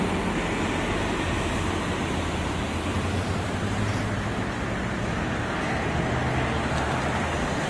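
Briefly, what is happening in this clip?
Transit buses running and pulling past, a steady engine drone over traffic noise.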